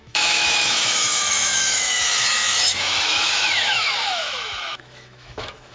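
A power saw with a circular blade cuts through a wooden board for about two and a half seconds. The motor is then switched off, and its whine falls in pitch as the blade spins down, stopping about five seconds in.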